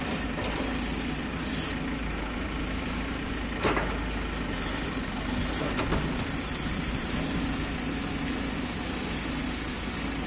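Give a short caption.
JCB 3DX backhoe loader's diesel engine running steadily while digging, over a steady high hiss.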